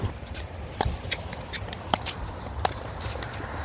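A pickleball rally: a series of sharp pops from paddles striking the plastic ball and the ball bouncing on the hard court, the loudest about a second apart.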